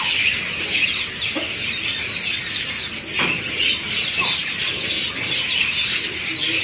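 Caged budgerigars chattering in a steady, dense twitter of high chirps, with a few short low clucks from chickens.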